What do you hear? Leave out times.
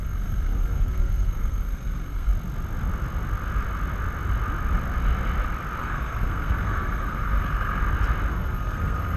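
Wind buffeting the microphone in parasail flight, a rumble that swells and eases.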